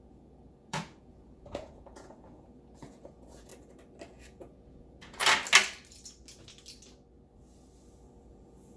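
Off-camera kitchen handling sounds: a handful of light clicks and knocks spread out, with one brief, louder burst of noise about five and a half seconds in.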